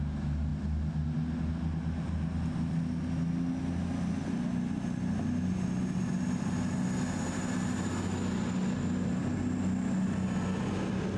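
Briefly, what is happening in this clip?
Diesel train at a station: steady rolling train noise with a faint high whine.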